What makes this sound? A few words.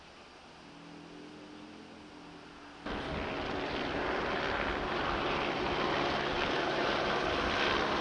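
aircraft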